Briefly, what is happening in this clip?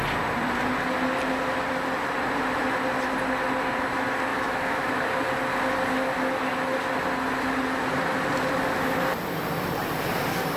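Car ferry's engines running under way as it comes in to dock.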